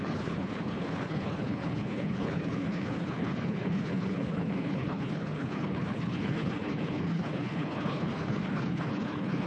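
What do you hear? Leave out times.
The steam-hauled train behind Peppercorn A1 Pacific 60163 Tornado passing beneath the bridge and running away down the line.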